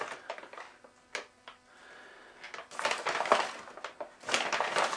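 Protein powder being scooped and tipped into a mixing bowl: scraping and rustling in three short bursts, with a couple of light knocks in between.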